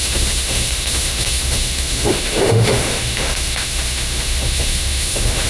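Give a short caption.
Minced garlic sizzling in hot oil in a wok, stirred with a spatula that scrapes and taps against the pan now and then.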